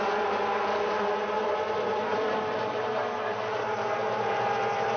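Several Mazda MX-5 race cars' four-cylinder engines running hard as they pass, a few engine notes overlapping at a fairly steady pitch.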